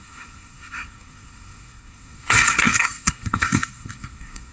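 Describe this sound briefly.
An axe splitting a log of firewood on a chopping stump.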